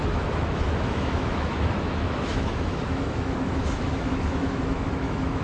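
Steady rush of ocean surf and wind at the seaside, with a faint steady motor-like hum joining about two seconds in and a few light clicks.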